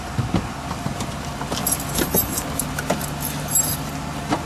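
Metal jingling and clinking, like keys or handcuffs, with a few dull knocks, as a handcuffed man is put into the back seat of a police car. A steady low hum sets in about halfway through.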